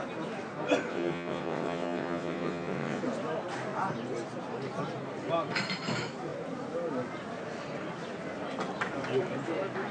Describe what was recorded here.
two gentleman discussing television cables and what one of them ate at the party last night - schnitzel, potato and salad ...